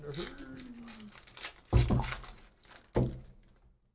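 Foil trading-card pack wrapper being torn open and crinkled, with a loud rip about two seconds in and a second, shorter one a second later.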